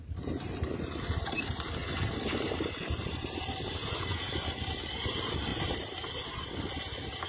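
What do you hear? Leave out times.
Hand-cranked cast-iron mill grinding freshly roasted coffee beans.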